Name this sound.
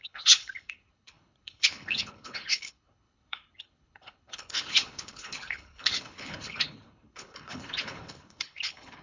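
budgie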